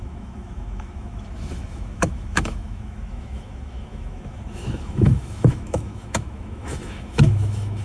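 Scattered sharp clicks and a few thumps from the start button and dashboard controls being pressed in a Peugeot e-208's cabin, with a low steady hum coming in about three quarters of the way through. The car does not power up: its battery is dead.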